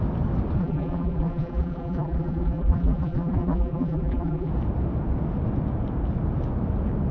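Cat eating wet food from a metal dish, with faint small wet clicks from its licking and chewing, under a loud, steady low outdoor rumble.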